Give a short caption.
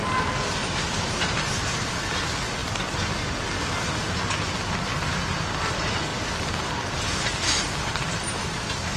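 Freight train rolling past, its tank cars' wheels running on the rails in a steady rumble with a few short, sharper noises.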